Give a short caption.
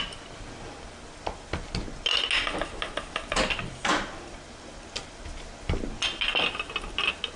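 Rolling pin clicking and knocking against the work surface while a piece of layered dough is rolled out, in three bursts of strokes.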